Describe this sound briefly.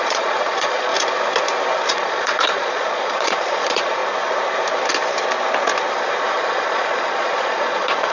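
A chisel and a utility knife paring and cutting the edge of a wooden disc, giving irregular sharp clicks and snaps. Under them runs a steady mechanical hum.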